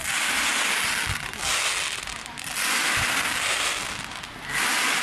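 Aerial fireworks: four waves of dense crackling, each lasting about a second, from glittering gold crackle bursts. Two short, dull low booms fall between them.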